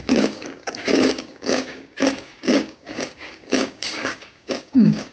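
Chewing and crunching a crisp seaweed chip with the mouth closed, about two crunches a second. A brief falling hum near the end.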